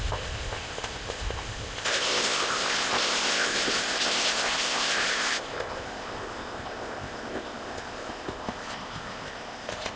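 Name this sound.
stream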